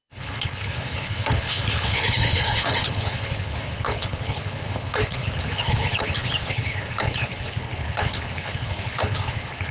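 Kirloskar diesel pumpset engine running with a steady low drone. Sharp ticks come about once a second.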